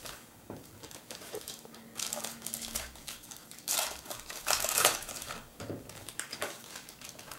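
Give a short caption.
Foil trading-card pack wrapper being torn open and crinkled by hand, with faint crackling in several short bursts.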